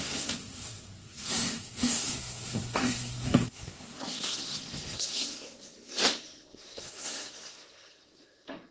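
Thin plastic bag crinkling and rustling in a run of short handfuls as it is pulled off a new motorcycle helmet. The loudest crinkle comes about two-thirds of the way through, and the rustles turn faint near the end.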